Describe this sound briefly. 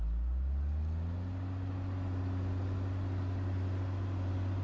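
John Deere 6175M tractor's six-cylinder diesel engine running steadily under load while ploughing.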